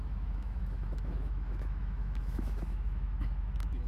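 Car engine idling: a steady low rumble, with a few faint ticks over it.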